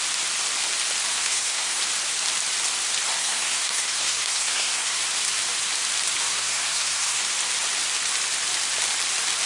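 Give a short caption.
Soft rain ambience recording.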